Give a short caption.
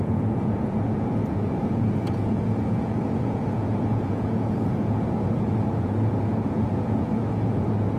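A steady, unchanging low mechanical drone of a running motor.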